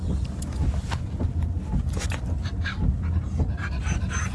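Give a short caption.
A Shetland sheepdog panting in the back of a moving car, over the car's steady low road rumble, with scattered short clicks and rustles as she shifts around on the seat.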